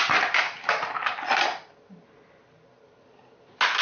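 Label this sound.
toy pieces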